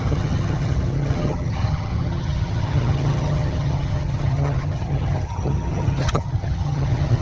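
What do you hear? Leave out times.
Wind rumbling on a helmet camera's microphone during a fast mountain-bike descent over groomed snow, with the rolling noise of the bike, a few sharp clicks and rattles, and a faint thin whine.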